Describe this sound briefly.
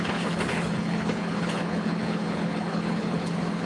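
Volvo B10BLE bus heard from inside while driving.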